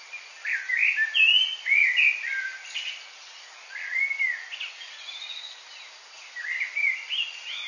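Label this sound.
bird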